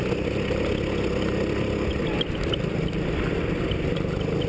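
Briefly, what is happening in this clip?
Go-kart engine running hard, heard from on board the kart, its pitch rising and falling a little as the throttle changes through the corners.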